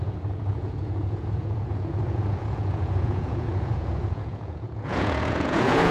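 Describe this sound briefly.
Supercharged, methanol-fuelled 511ci Hemi V8 of a drag-racing Chevelle doorslammer idling.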